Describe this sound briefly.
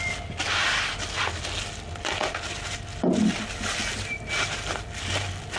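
Bubble wrap crinkling and packing tape being cut and torn as a parcel is opened by hand, with several sharp clicks and knocks scattered through it.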